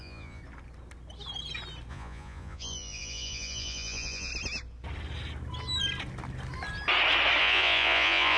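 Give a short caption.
A few faint bird chirps and a short trilling call.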